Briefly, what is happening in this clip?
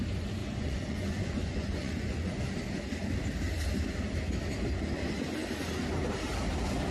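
Freight train of autorack cars rolling past close by: a steady rumble of steel wheels on rail with a clickety-clack over the rail joints.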